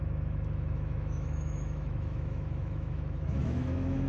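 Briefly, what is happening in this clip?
Bus diesel engine idling with a steady low hum, heard from inside the passenger saloon.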